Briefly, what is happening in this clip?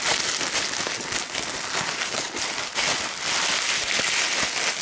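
Plastic bubble wrap crinkling and crackling as it is handled and pulled open by hand. It starts suddenly as a dense run of fine crackles.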